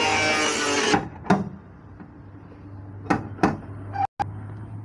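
Loud motor noise that cuts off about a second in. It is followed by sharp metallic knocks from a slide-hammer dent puller being jerked against its stop on a car body panel: one knock, then a close pair about two seconds later.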